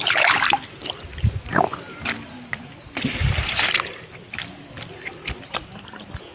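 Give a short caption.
Water splashing and sloshing in shallow muddy water as hands grab through a pile of caught fish. It comes in short bursts with quieter gaps between them.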